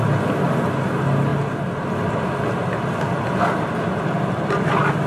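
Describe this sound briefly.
Chicken pieces and tomato paste sizzling in a stainless-steel wok while a spatula stirs them.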